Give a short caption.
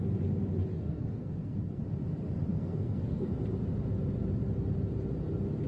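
Minivan engine and road noise while driving: a steady low rumble.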